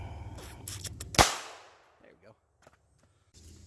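A single shot from a .32 ACP pistol firing a steel-core armor-piercing round: one sharp report about one and a half seconds in, with a short ring-out after it.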